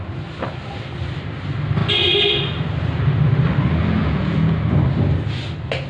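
A vehicle horn toots once, briefly, about two seconds in, over a steady low hum.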